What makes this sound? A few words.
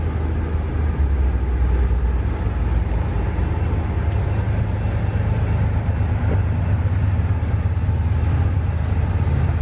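diesel locomotive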